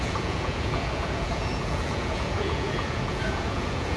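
Steady low rumble of airport terminal background noise, with no distinct events standing out.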